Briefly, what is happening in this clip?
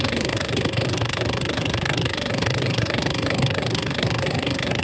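A small wooden motorboat's engine running steadily at one speed while under way, with the hiss of water rushing past the hull.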